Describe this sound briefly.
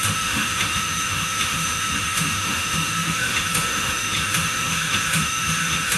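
Phoenix electric spinning wheel running steadily, its motor and spinning flyer giving a steady high whine with irregular light ticks.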